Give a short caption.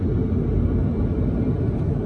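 Airbus A330-300 cabin noise in cruise: the steady low roar of the jet engines and airflow through the fuselage, unchanging throughout.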